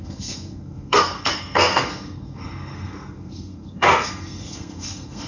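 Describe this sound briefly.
Ceramic bowls and plates clinking and being set down on a hard surface, in scattered clusters of sharp clinks, over a faint steady hum.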